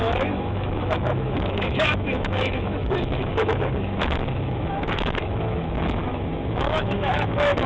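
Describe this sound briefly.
Powerboat engine running loud and steady while the boat is underway, with indistinct voices over the drone.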